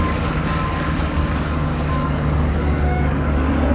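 Heavy diesel truck engine idling, a steady low drone.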